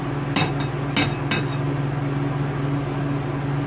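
Kitchen knife clinking against a ceramic plate and cutting board three times, about half a second, one second and one and a half seconds in, as cut gourd strips are pushed off the blade. A steady low hum runs underneath.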